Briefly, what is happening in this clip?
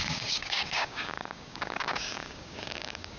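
Close handling noise: irregular rustling and scraping of clothing and skin against the microphone, with scattered sharp clicks.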